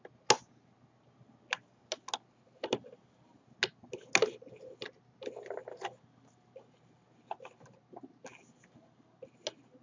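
Singer 128 vibrating-shuttle sewing machine, freshly cleaned and oiled, sewing slowly through scrap fabric: sharp mechanical clicks from the needle and shuttle mechanism come at uneven intervals, about one or two a second, with some fabric rustle.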